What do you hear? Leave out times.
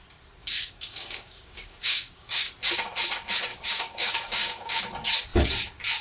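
Hand tools at work on a Lister D stationary engine: scattered knocks.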